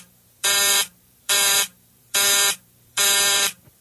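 Continuity-test buzzer powered by a 1.5-volt dry cell, sounding five short, even buzzes a little under a second apart as the far end of a wire pair is shorted and opened again. Each buzz marks a closed circuit, identifying the pair and confirming its continuity.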